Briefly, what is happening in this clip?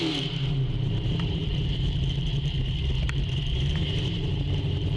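Car engine revving hard under acceleration, its pitch climbing several times and dropping back between climbs, as at gear changes.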